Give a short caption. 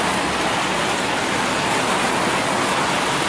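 Steady city street ambience: an even, continuous hiss of traffic on a wet road.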